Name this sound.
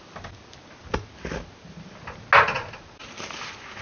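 debris handling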